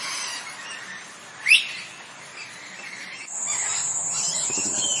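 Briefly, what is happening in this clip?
Birds chirping in a rapid run of short, high calls.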